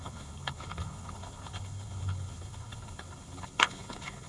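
Small screwdriver backing screws out of a plastic worklight housing: faint scattered clicks and ticks, with two sharper clicks near the end, over a low steady hum.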